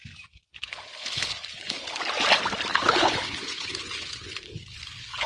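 Shallow creek water trickling and sloshing as hands reach in and pull a glass bottle up from the rocks, with splashing that is loudest about halfway through.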